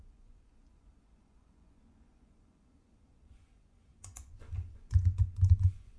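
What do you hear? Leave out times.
Computer mouse and keyboard clicks.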